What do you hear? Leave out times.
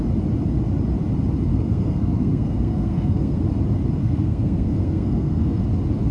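Boeing 737-800 cabin noise: its CFM56 turbofan engines and the airflow make a steady, even low rumble, heard from inside the passenger cabin.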